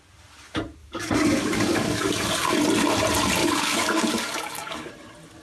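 Toilet flushing: a couple of small clicks, then about a second and a half in the rush of water starts and fades away over the next four seconds.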